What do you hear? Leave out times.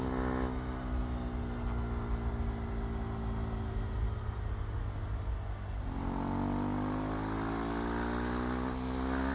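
KTM Duke 390's single-cylinder engine under way.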